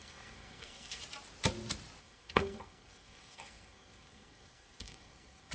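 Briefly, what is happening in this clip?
Sawn wooden planks knocking together as they are lifted from a pile and laid on the ground: a few separate wooden clunks with a short ring.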